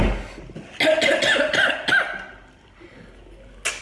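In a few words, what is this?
cough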